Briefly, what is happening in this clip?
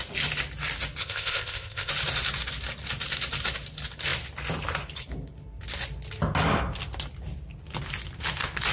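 Oreo biscuits being crushed roughly in their packet.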